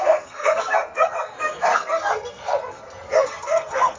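Many dogs barking and yipping at once in their kennels, a dense overlapping chorus of barks at different pitches, several a second without a break.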